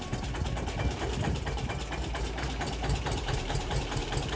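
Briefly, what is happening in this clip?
Tractor engine idling with a rapid, even knocking beat and a steady low drone.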